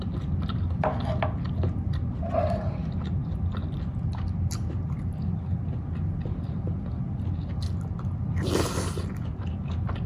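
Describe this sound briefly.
Close-up eating sounds: a person chewing mouthfuls of mapo tofu and rice, with wet mouth clicks. Now and then a wooden spoon scrapes and scoops in the pan. A steady low hum runs underneath.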